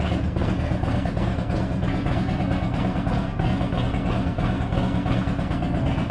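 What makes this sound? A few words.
motorcycle engine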